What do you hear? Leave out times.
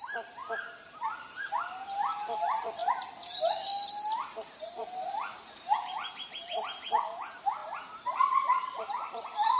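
Tropical rainforest wildlife chorus.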